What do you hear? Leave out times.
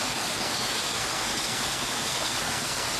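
Mountain stream flowing steadily, an even wash of running water.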